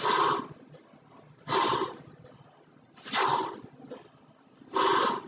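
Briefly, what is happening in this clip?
A large latex weather balloon being blown up by mouth.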